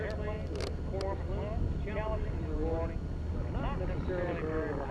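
Unclear voices talking throughout, over a steady low drone from the distant engine of a Van's RV-4 light aircraft flying aerobatics.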